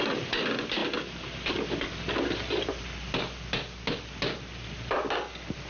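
Sharp knocks and clatter of hard objects being handled and set down, irregular at first, then four quick, evenly spaced knocks about three seconds in.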